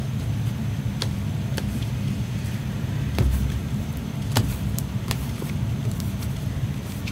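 Steady low room hum with scattered light clicks and taps of cards in plastic cases being handled and set down, the loudest two near the middle.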